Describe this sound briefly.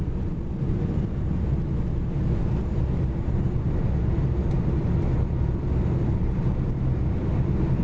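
Steady engine and road rumble heard from inside a vehicle's cab while it cruises along a highway.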